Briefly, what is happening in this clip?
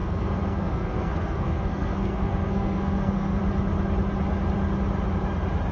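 Flatbed tow truck's engine running steadily while its tilted bed is lowered to level under the load of a minibus. It gives a constant low drone whose upper hum fades and returns a few times.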